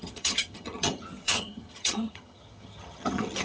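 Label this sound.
cookware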